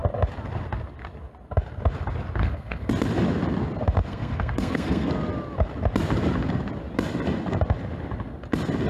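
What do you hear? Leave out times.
Aerial firework shells bursting overhead.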